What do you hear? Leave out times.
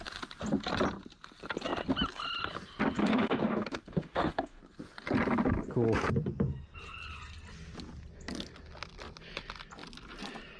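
Indistinct talking and voices in bursts, with scattered light clicks and handling noises.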